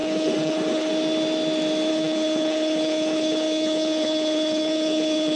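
Spanish-language football commentator's long goal cry, "Goooool", held on one steady pitch over the stadium crowd noise, falling off near the end.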